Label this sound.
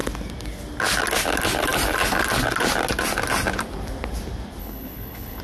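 water spray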